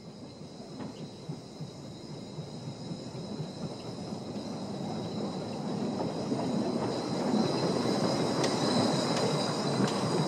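Narrow-gauge steam locomotive Merapi, hauling its train, coming closer and passing, growing steadily louder. A steady high-pitched squeal runs through it, and sharp clicks of wheels over the rails come in the second half.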